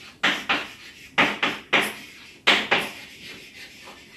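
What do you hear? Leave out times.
Chalk writing on a blackboard.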